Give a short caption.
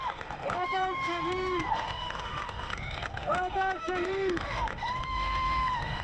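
Many voices shouting and calling across a soccer field, overlapping and coming in short bursts, with some calls held for a moment. Occasional sharp knocks sound among the voices.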